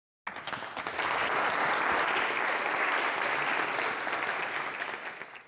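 Audience applauding, cutting in abruptly about half a second in and dying away near the end.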